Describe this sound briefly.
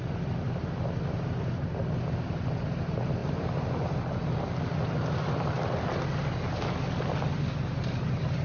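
Lifted Chevy pickup's engine running steadily at low speed while it tows a boat trailer.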